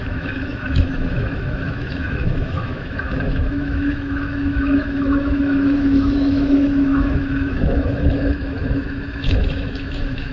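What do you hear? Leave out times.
Riding noise from a bicycle on the move: a steady low rumble and hum.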